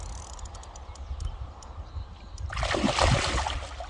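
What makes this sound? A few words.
fish splash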